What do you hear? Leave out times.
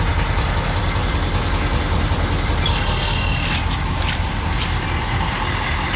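A 2018 Ford F-250's 6.7-litre Power Stroke turbo-diesel V8 idling steadily, with a low, even rumble.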